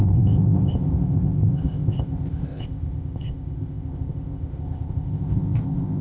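2013 Corvette Grand Sport's 6.2-litre LS3 V8, fitted with long-tube headers and straight pipes, rumbling at low revs, then climbing in pitch again under acceleration from about four and a half seconds in.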